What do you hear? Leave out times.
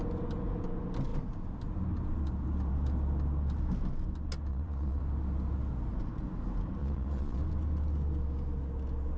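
2001 Mini One R50's 1.6-litre four-cylinder petrol engine and tyre noise heard from inside the cabin while driving: a steady low drone with road noise over it. The engine note steps up or down a few times.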